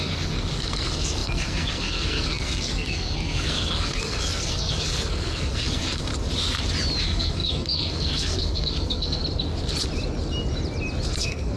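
Small birds chirping and trilling, over a steady low rumble of wind on the microphone, with a few sharp clicks near the end.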